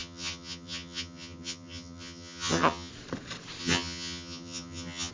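Light metallic clicks and rustling of hands handling a Watsco A2 line-piercing valve, seating its two halves around an air conditioner's copper suction line, with a couple of louder clicks about two and a half and three and a half seconds in.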